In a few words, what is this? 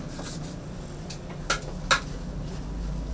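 utensils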